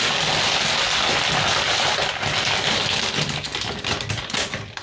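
Dry pasta poured from a crinkling plastic bag into a pot, the pieces rattling out in a dense stream of small clicks that thins out near the end.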